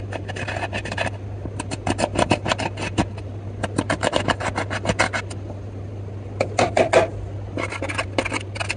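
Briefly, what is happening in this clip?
Pressed eyeshadow pans being scraped and crushed with the edge of a metal lipstick tube.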